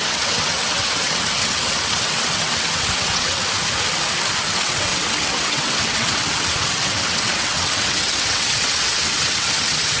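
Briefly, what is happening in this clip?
Steady rush of water splashing into the seal pool.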